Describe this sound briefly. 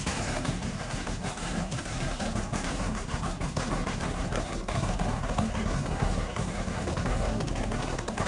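Large V8 motorcycle engine running loudly and steadily, with a fast, even pulsing.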